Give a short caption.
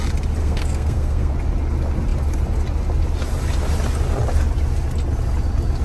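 A vehicle driving slowly, a steady low rumble of engine and tyres.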